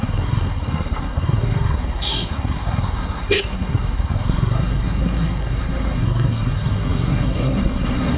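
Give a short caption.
Bajaj Pulsar N250's single-cylinder engine pulling away from a stop and accelerating along the road.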